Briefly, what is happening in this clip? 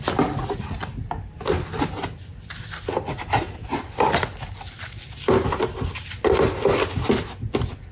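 Irregular rustling, rubbing and knocks from a boxed set's contents being handled with cotton gloves: a plastic DVD case lifted out and a large folded paper poster opened out flat.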